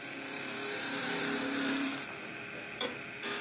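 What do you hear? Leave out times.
Wood lathe turning a small wooden spindle while a flat chisel scrapes it: a dry rasping hiss that comes and goes as the tool is pressed in and eased off, with a few short sharp clicks, over a faint steady motor hum.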